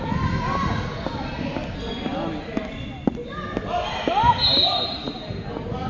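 Indoor gymnasium ambience of children's and adults' voices echoing in the hall, with a few sharp basketball bounces near the middle and a short, loud high-pitched tone about three-quarters of the way through.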